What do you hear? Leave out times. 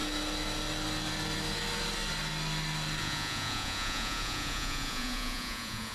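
A 2.0-litre four-cylinder turbodiesel VW Jetta TDI, on a Stage 2 tune with the DPF deleted, is run up under full load through an aftermarket cat-back exhaust.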